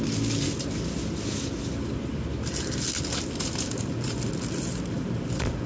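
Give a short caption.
Plastic wrap and tape crinkling and tearing as they are picked and cut off CD jewel cases with a small craft knife.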